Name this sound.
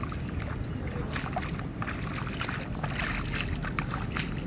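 footsteps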